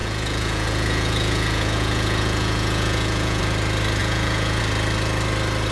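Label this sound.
engine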